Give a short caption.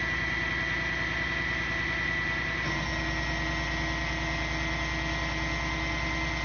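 Skip-loader truck's diesel engine idling steadily.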